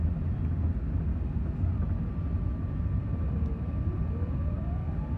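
Steady low roar of an Airbus A380 cabin on approach with flaps extended. A fainter steady whine comes in about one and a half seconds in, and a second whine rises in pitch about three and a half seconds in and then holds.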